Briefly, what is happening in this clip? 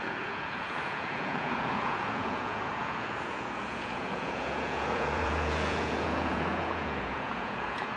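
Utility truck engines running steadily.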